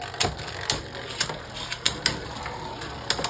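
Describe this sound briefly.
Two Beyblade Burst spinning tops launched from a launcher and battling.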